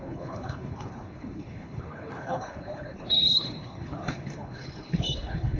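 Spectators chattering around a volleyball court, with a short, loud referee's whistle blast about three seconds in and a sharp knock about a second after it.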